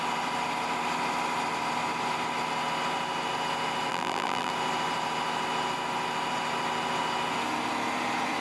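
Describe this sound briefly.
International DT466 7.6 L inline-six turbo diesel in a 1998 International 4900 truck, idling steadily.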